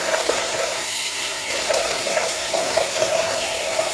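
Water running steadily from a tap into a sink: a low, even hiss with a faint tone that comes and goes.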